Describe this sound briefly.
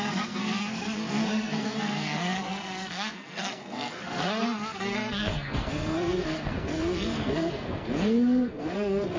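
Small two-stroke minibike engine heard from on board, revving up and backing off again and again as it is ridden round a motocross track.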